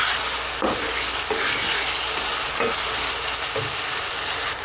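Chicken, tomatoes and ground spices sizzling in hot oil in a metal karahi while a wooden spatula stirs and scrapes through them, with a few sharp knocks of the spatula on the pan, the sharpest about a second in. This is the masala being fried (bhuna) until well roasted.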